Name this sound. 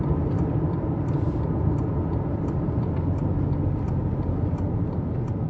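car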